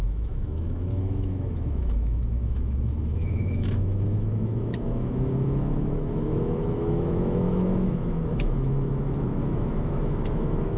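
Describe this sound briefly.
Alfa Romeo Giulietta 1.75 TBi's turbocharged four-cylinder petrol engine heard from inside the cabin while accelerating through a manual gearbox. The engine note climbs in pitch, drops back at each gear change and climbs again, over steady tyre and road noise.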